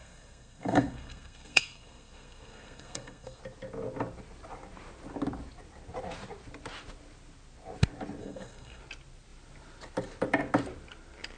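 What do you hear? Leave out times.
Tongue-and-groove pliers clicking and scraping on the brass fittings of a hot-water recirculation pump as they are tightened, in scattered taps and clicks.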